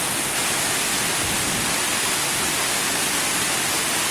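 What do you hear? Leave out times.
Water pouring over a low weir and churning into white foam, a steady rushing hiss that does not let up.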